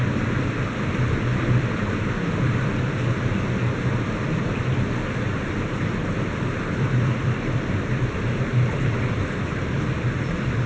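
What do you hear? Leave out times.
Heavy rain shower falling steadily, a dense even hiss, with a low hum coming and going underneath.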